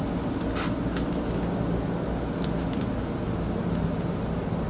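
Steady low hum of room noise, with a few faint crinkles and taps in the first three seconds from a shrink-wrapped vinyl LP sleeve being handled.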